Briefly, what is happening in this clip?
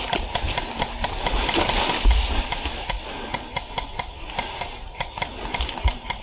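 Tall grass and bushes rustling and crackling against someone pushing through them, with many small, irregular crackles.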